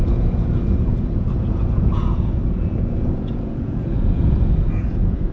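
Strong wind rumbling on the microphone, a steady low buffeting, with a few faint brief sounds about two seconds in.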